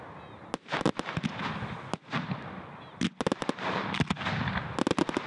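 Fireworks display: aerial shells going off in sharp bangs, some single and some in quick clusters, with a noisy hiss between them. A rapid run of bangs comes near the end.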